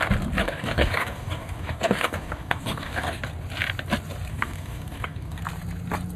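Scuffing and rustling of clothing and tactical vests as officers grapple with a person pinned against a minivan, with irregular small clicks and knocks throughout.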